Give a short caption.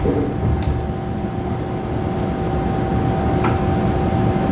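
Inside an MTR M-Train car running through a tunnel: a steady rumble and hiss of the train, with a faint steady whine and a few light clicks.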